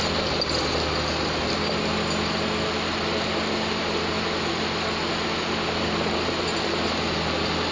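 Diesel engine of heavy logging equipment running steadily at a constant pitch, with a low even hum.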